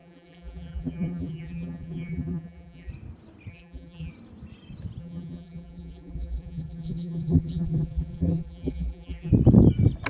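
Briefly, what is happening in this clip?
Steady high-pitched drone of insects such as crickets or grasshoppers, with faint short chirps above it. Gusts of wind buffet the microphone as low rumbles.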